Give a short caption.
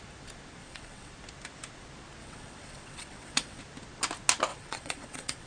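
Plastic case of a 2005 Mustang instrument cluster clicking and snapping as its clips are pried apart and the housing halves separated.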